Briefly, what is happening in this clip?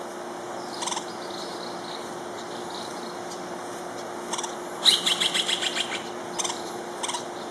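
Hispaniolan woodpecker calling.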